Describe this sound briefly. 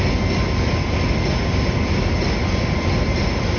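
Steady, loud machinery drone of a ship's engine room, with constant high-pitched tones running through it; no separate tool or hand sounds stand out.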